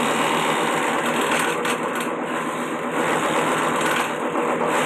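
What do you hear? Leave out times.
Homemade wooden chopper machine, driven by a water-pump electric motor, running loudly and steadily as grass is fed in and cut up by its spinning blades.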